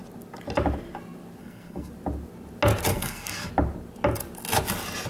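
Chef's knife dicing green bell pepper strips on a bamboo cutting board: a series of irregular knife strikes through the pepper onto the wood, a few of them longer.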